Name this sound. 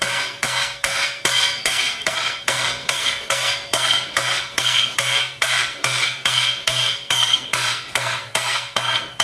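hammer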